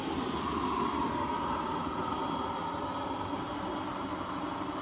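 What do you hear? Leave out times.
Used-engine-oil cooking stove burning: a steady rushing noise from the burner flame.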